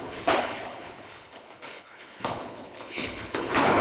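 Kickboxing gloves and shin or foot guards thudding against each other as punches and kicks land during sparring, a few separate impacts at irregular spacing, the loudest near the end.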